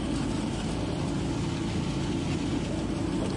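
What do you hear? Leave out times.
Billy Goat 20 hp leaf vacuum running steadily at full throttle, its engine and impeller sucking dry leaves through the large intake hose with a constant rushing.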